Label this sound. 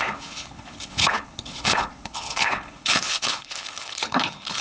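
knife chopping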